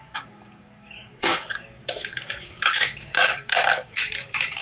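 An eggshell being cracked open by hand: two sharp knocks about two seconds apart, with short crunching and crackling noises of the shell breaking apart.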